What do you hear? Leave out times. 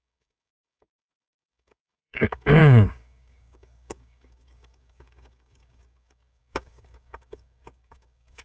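Small scattered clicks of metal screws and plastic fan frames being handled as the long screws are threaded by hand through the cooler's fans into the radiator.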